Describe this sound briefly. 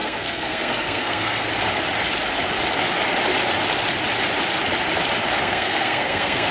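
Street fountain's four vertical jets gushing up and splashing down into a shallow basin.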